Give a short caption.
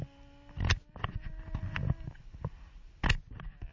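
A man yelling in long, drawn-out shouts without words.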